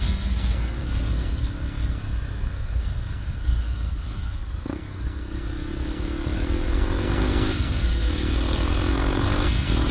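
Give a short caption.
Honda CRF250L's single-cylinder four-stroke engine under way.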